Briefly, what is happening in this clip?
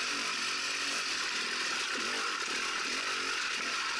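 Dirt bike engine running under load on a trail ride, its pitch rising and falling continually with the throttle, over constant wind and rolling noise.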